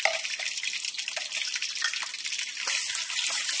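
Tomato paste frying in hot oil in a pot: a steady sizzle with scattered pops and crackles.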